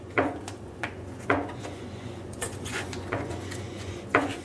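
A new rubber door seal being pressed by hand into the slot around a Siemens dishwasher's stainless tub: a few sharp knocks and clicks about a second apart as it is pushed home, over a low steady hum.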